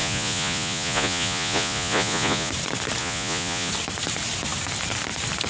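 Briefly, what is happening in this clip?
Light rain falling into muddy puddles: a steady hiss with many irregular sharp taps of single drops hitting the water.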